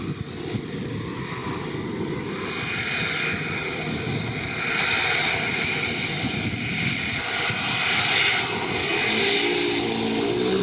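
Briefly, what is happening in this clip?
Twin-engine jet airliners at close range.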